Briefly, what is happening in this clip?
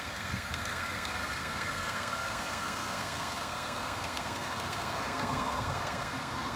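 Small battery-powered 16mm-scale garden railway locomotive and its two coaches running along the track: a steady rolling rumble with a faint motor hum, growing a little louder as the train passes close by.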